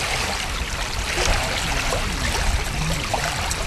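Small waves lapping steadily on a pebbly shore, with wind rumbling on the microphone.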